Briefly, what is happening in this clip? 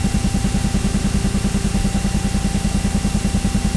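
8mm film projector running: a steady, rapid, even mechanical clatter with a faint whine, the sound of the film being projected while it was transferred to tape.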